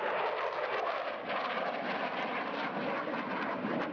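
F-16 fighter jet flying its display overhead, its jet engine a loud, steady rushing noise.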